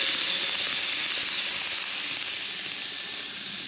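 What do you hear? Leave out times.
KATO N-gauge E4 series 'Max Toki' eight-car model shinkansen running on canted TOMIX track: a steady hissing rattle of its wheels on the rails.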